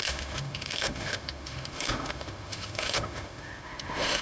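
Chef's knife chopping crispy deep-fried pork on a wooden chopping board: four sharp, crunchy chops about a second apart, then a softer crunch near the end.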